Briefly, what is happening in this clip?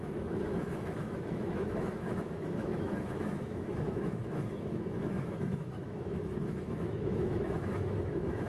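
Freight cars of a passing mixed freight train rolling by at speed: steady noise of steel wheels running on the rails, with light repeated clicking.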